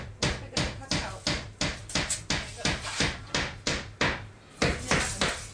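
A hammer striking nails in a steady, rapid run of blows, about four a second.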